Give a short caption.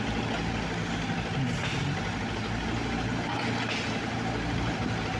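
Diesel engines of a Komatsu mini excavator and a dump truck running while the excavator loads soil into the truck bed, with occasional sharp knocks.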